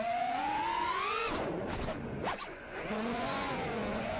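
An Armattan Rooster 5-inch FPV quad's brushless motors and props whine. The pitch climbs for about a second and a half, breaks up and drops briefly around the middle as the throttle comes off, then settles into a steady whine. A loose part of the Crossfire receiver, damaged in a crash, slaps against a prop throughout.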